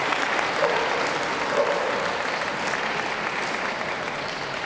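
Audience applauding steadily, slowly dying down.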